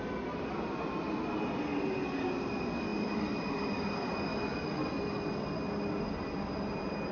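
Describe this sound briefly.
Munich U-Bahn electric train pulling into an underground station and braking to a stop. Its motor whine falls in pitch as it slows, over steady wheel and rail noise, and it settles into steady high tones from the standing train.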